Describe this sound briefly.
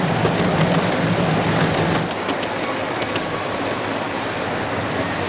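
G scale model freight train rolling past close by, its wheels running on the rails with a steady rumble.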